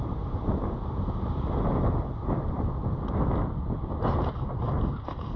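Wind rushing over the microphone and steady road rumble from a boat trailer under tow behind a pickup truck, with a few light rattles.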